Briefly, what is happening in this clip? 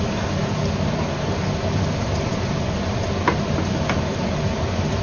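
Spatula stirring food in a non-stick frying pan, with a few sharp knocks against the pan.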